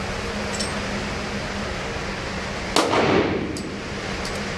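Two gunshots about two seconds apart, each ringing briefly in the echo of an indoor range, over the range's steady ventilation hum.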